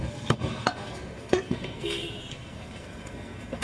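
Cleaver chopping goat meat on a wooden log chopping block: a handful of sharp, irregular chops, four in the first two seconds and one more near the end.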